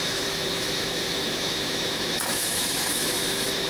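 Steady background hum, then about two and a half seconds in a sharp snap and about a second of hissing fizz as the smokeless-powder coating on an electrically heated nichrome wire coil ignites and burns off.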